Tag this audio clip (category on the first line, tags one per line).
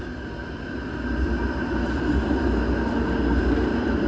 Sound effects > Vehicles
city
public-transport